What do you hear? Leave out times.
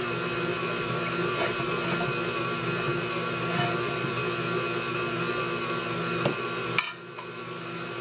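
KitchenAid stand mixer running steadily as it kneads a stiff, still-sticky dough in a steel bowl, its motor hum holding one even pitch.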